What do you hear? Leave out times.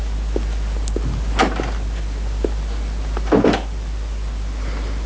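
A few scattered soft knocks and thuds.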